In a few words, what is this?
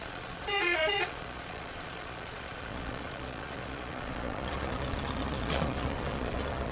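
tractor engine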